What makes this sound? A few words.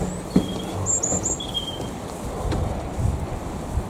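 footsteps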